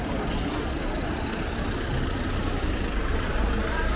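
Busy street ambience: a low rumble of vehicle traffic, swelling toward the end, under indistinct voices of passers-by.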